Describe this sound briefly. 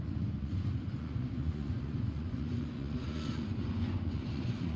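Double-stack container well cars of a freight train rolling steadily past close by: a continuous low rumble of steel wheels on the rails.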